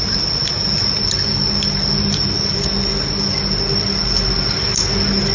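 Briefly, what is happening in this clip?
Close-up chewing and biting on a steamed chicken foot, its tendons and skin crunchy.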